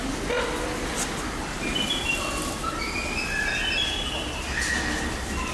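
Small caged birds chirping in the background: a scattered series of short, high chirps at varying pitches over a faint steady room hum.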